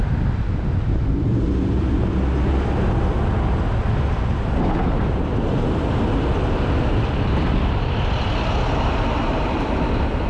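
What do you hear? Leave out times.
Steady low rumble of a moving vehicle in city traffic.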